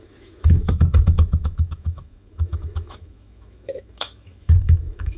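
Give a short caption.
Clicks, clinks and scrapes of small metal parts being handled during reassembly of a rotary hammer.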